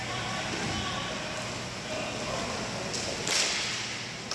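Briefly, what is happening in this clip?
Hockey game sounds in a large echoing hall: sticks and puck knocking against each other and the boards in scattered sharp hits, with players' voices calling out, over a steady low hum.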